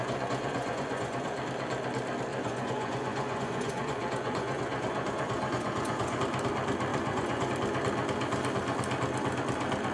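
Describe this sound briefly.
Homemade brass Stirling (hot-air) engine running fast.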